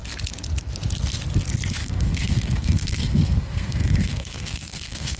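Wind blowing through treetops: leaves rustle in many short crackles over a low rumble of wind on the microphone that swells and eases.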